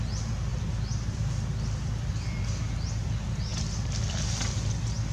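Forest ambience: short, high, rising chirps repeat about twice a second over a steady low hum.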